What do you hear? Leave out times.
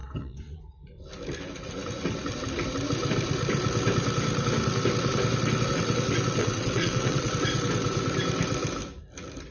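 SAHARA sewing machine stitching through cotton cloth in three runs, each winding up and easing off.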